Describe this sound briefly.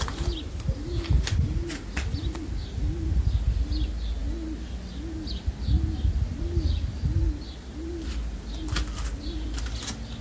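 A dove cooing over and over, a faint low coo repeating at an even pace.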